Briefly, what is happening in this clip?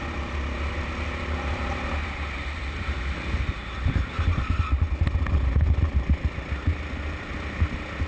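Go-kart engine running under load, its pitch rising and falling as the throttle is opened and lifted through the corners.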